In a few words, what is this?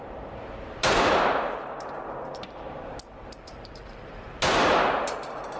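pistol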